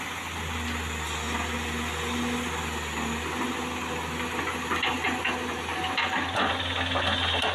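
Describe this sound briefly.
JCB tracked excavator's diesel engine running steadily.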